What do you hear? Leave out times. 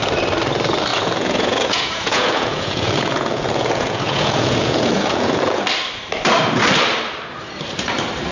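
Skateboard wheels rolling steadily over a tiled floor, with a handful of sharp knocks of the board through the ride.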